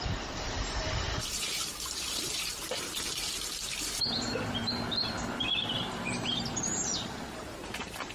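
Outdoor ambience with small birds chirping, short high calls repeated in the middle stretch. A steady hiss comes before them, and a few light clicks near the end.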